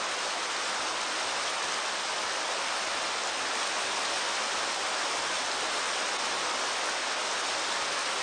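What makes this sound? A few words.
river rapids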